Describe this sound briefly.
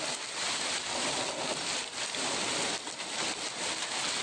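Small hail pelting a wooden deck: a steady, dense hiss made of countless tiny ticks of hailstones striking.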